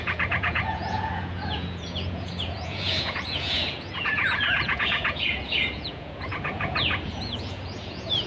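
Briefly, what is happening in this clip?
Yellow-vented bulbuls chirping at the nest.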